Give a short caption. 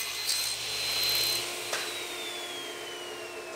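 Table saw running with a steady high whine as it rips thin hardwood strips.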